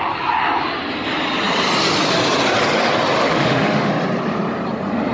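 Formation of display jets passing overhead: a rushing jet-engine noise that swells to its loudest about two and a half seconds in, then fades away.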